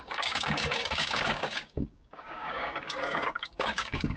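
Flat stone slabs of a dry-stone wall being pulled off by hand, grinding and scraping against one another in two long stretches. Near the end come several sharp clacks of stone knocking on stone.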